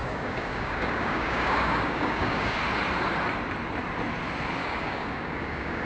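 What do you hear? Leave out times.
Steady roar of a Boeing C-17 Globemaster III's four Pratt & Whitney F117 turbofans as it flies low overhead, mixed with road traffic noise.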